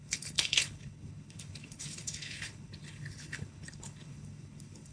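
Wet squelching and tearing as fingers pull the gills out of a raw blue runner, with scattered small clicks of handling. A steady low hum runs underneath.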